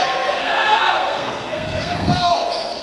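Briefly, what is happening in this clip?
A basketball being dribbled on a hardwood gym floor, a few bounces heard under faint, distant shouting in the hall.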